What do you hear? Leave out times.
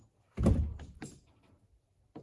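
Irregular wooden knocks and thumps as a block of wood is fitted against the stacked logs of a log wall.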